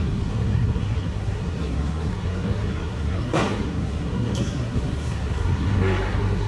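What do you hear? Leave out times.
Steady low rumble of an idling car engine.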